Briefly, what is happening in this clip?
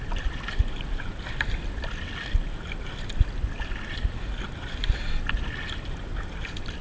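Kayak paddle strokes on calm water: the blades dipping and pulling through.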